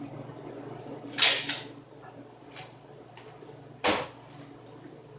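Bangs and knocks from the apartment upstairs, heard through the ceiling, over a steady low hum. There is a double bang about one and a half seconds in, a couple of lighter knocks after it, and the loudest bang about four seconds in.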